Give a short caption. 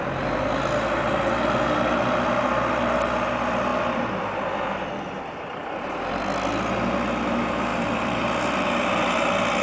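Diesel engines of heavy logging machines, a grapple skidder and a wheel loader handling logs, running steadily.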